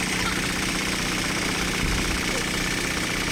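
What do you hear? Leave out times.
Large pneumatic impact wrench running free on a test run after being repaired and reassembled, with a steady, fast rattle.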